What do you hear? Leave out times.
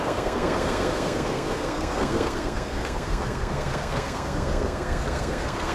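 Sea surf washing against shoreline rocks, rising and falling in slow swells, with wind buffeting the microphone.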